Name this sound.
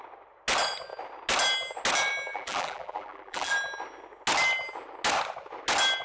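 pistol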